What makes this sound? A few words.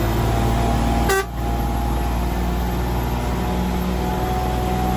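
bus horn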